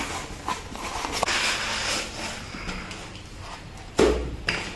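A cardboard product box being handled and opened, scraping and rustling. About three and a half seconds in comes a dull thump, the loudest sound.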